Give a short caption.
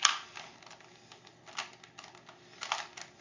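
Plastic Rubik's cube layers being turned by hand.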